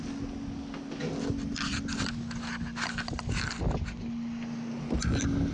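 Knocks, clicks and scrapes of someone climbing a sailboat's wooden companionway and handling gear, over a steady low mechanical hum. About five seconds in, wind and rushing sea noise get louder.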